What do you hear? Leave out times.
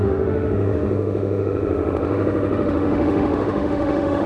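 Ford Mustang GT's 5.0 L Coyote V8 idling steadily just after a cold start, heard through long-tube headers with no catalytic converters, an X-pipe, deleted resonators and Roush mufflers.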